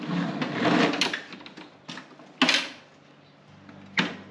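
Husqvarna HU800AWD walk-behind mower being tipped over onto its side: a scraping, rattling shuffle of plastic and metal for about two seconds, then a sharp knock, and a second knock near the end.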